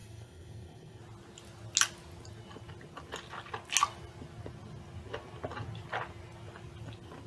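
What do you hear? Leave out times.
A person eating pasta salad with a fork: quiet chewing with irregular sharp mouth smacks and clicks, over a faint steady hum.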